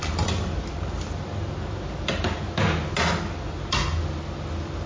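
Metal ladle knocking against a stainless steel pot about five times, sharp clinks with a short ring, as potato sticks are stirred while blanching in boiling water. A steady low hum runs underneath.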